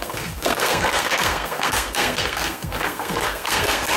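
Metallic anti-static shielding bag crinkling and crackling as it is unfolded and pulled open by hand, in a dense run of small crackles.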